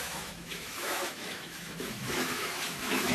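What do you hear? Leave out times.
A gloved hand wiping foamy cleaner and loosened carbon off a metal baking tray with a paper napkin: faint, irregular soft rubbing and swishing strokes.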